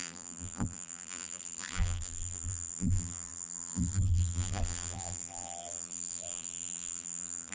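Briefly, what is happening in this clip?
A steady, high-pitched insect drone, with scattered short bird chirps and a few dull knocks.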